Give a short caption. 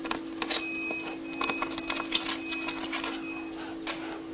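Irregular plastic clicks, taps and rattles as a GoPro Hero 3 camera is handled and pressed into its plastic frame mount.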